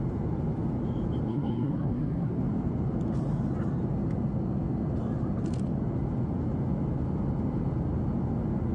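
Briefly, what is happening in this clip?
Steady, even rumble of a Boeing 737-800's cabin in the climb, heard from a window seat: the CFM56-7B turbofans and the airflow over the fuselage, with a few faint clicks.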